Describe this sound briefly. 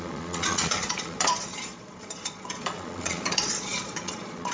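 A steel spoon stirring and scraping inside a pressure cooker pot, with repeated metallic clinks, over the sizzle of urad dal badi frying gently in mustard oil on a low flame.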